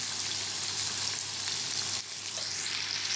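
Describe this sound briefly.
Shrimp shallow-frying in a little oil in a nonstick frying pan: a steady sizzle with faint scattered crackles.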